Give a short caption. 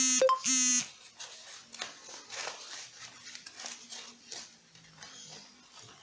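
Soft rustling and small clicks of hands working the nylon fabric of a scuba BCD while a dump-valve patch is fitted.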